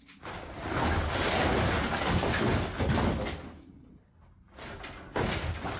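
An old floor being broken up: rubble and broken flooring scrape and crash down in a long rumbling rush with two heavier knocks midway, then a second burst of scraping and knocks after a short pause.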